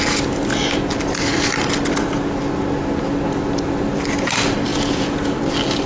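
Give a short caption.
Light handling noises as a small cardboard box and a Sphero Mini robot ball are picked up and set back down on a paper poster map: faint scattered taps and scrapes.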